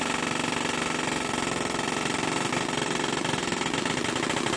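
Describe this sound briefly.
Pneumatic impact wrench (air gun) hammering on the nut of a rusted pulley: a few short bursts.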